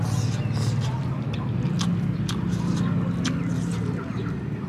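Close-up eating sounds of a person eating rice and curry by hand: chewing with wet lip smacks and short sharp clicks every second or so. A steady low hum runs underneath and fades near the end.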